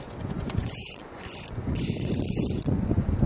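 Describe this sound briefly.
Fly reel's click-and-pawl drag ratcheting in repeated bursts as a hooked trout pulls line off the reel. A low rumbling noise runs under the later bursts.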